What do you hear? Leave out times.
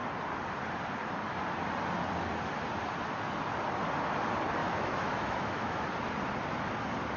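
City road traffic noise.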